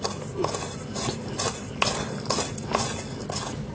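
A metal spoon scraping and tapping against a small bowl as crushed aspirin powder is pressed and ground toward a fine paste, in repeated irregular strokes about twice a second.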